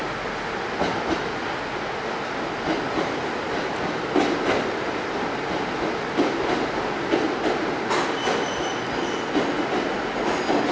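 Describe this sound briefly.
JR East 701-series electric train running slowly through the station, with rumble and a few wheel clicks over rail joints.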